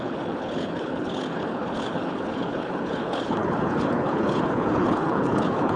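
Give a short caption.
Forge blower spinning up.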